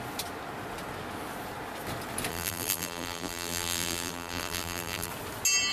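Engine and road noise heard inside a moving taxi's cabin: a steady rumble and hiss. Near the end a steady ringing tone with several pitches comes in over it.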